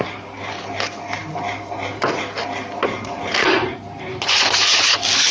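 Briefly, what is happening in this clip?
Hard plastic clicks and knocks from a Samsung SCX-3201 laser printer's casing as its scanner unit is worked free and lifted off.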